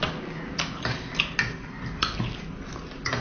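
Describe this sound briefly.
Close eating sounds: irregular sharp clicks of chewing and lip smacking, with spoons and forks tapping on plates.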